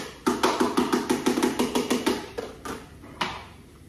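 Sharp knocks of a utensil against a stainless steel kitchen container: a few single knocks, then a fast even run of about nine knocks a second for about two seconds, then a few more.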